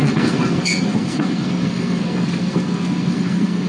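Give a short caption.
Bombardier M7A electric commuter train running: a steady rumble of wheels on rail, with frequent irregular clicks and clacks and a faint steady hum that comes and goes.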